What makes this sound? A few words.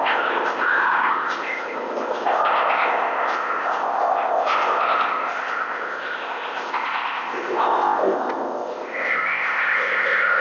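speech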